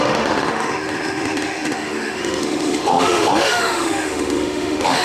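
Two-stroke chainsaw engine running just after starting, on baseline carburetor settings with the idle screw turned in to open the throttle, before the idle speed is set. It is revved briefly twice about three seconds in and once more near the end, each time rising and falling back.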